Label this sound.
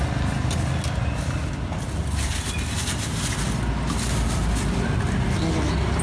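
street ambience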